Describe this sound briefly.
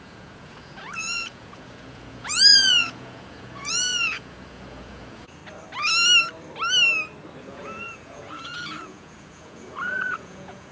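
Kitten mewing.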